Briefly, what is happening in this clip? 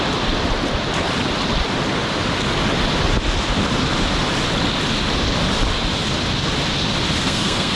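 Roaring whitewater of Colorado River rapids rushing past a kayak, with wind buffeting the camera microphone.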